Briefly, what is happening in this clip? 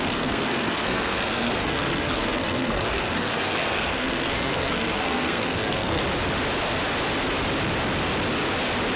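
Airflow rushing over the microphone of a camera mounted on a model glider in flight: a loud, steady rushing noise, with a few brief low hums.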